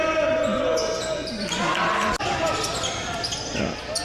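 Live college basketball game sound in a gym: the ball bouncing on the hardwood court and sneakers squeaking, with voices in the background.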